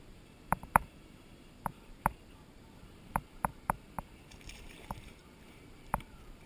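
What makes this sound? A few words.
kayak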